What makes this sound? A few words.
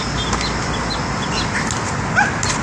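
basketball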